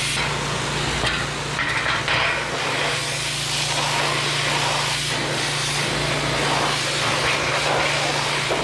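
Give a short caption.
Pressure washer running steadily, its water jet hissing against a painted steel tractor part and blasting off paint and rust loosened by electrolysis, over a steady low hum from the washer.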